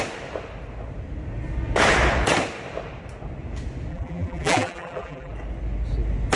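Five pistol shots fired at uneven intervals, each a sharp crack followed by a short echo; two come in quick succession near the middle.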